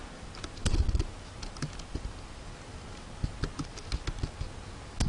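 Computer keyboard typing: scattered keystrokes, with two much louder, sharper knocks about half a second in and again near the end.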